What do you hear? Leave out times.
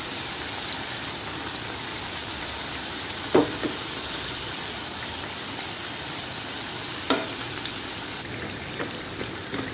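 Brick-pastry triangles deep-frying in hot oil in a pan: a steady sizzle, with a few short knocks of a slotted skimmer and a fork touching the pan.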